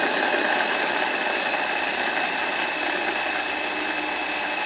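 Small electric mini chopper switched on abruptly, its motor running at a steady high whine as the blade minces a bowl of peeled garlic cloves.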